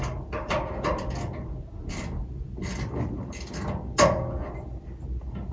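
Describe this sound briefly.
Hand tools clicking and clanking against the under-step storage box's mounting bolts and nuts as they are tightened, in short irregular clusters of metallic knocks and scrapes.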